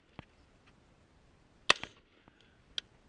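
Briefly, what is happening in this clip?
Gunshots on a shooting range.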